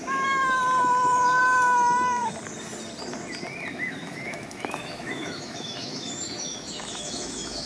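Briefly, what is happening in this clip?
A cat meowing.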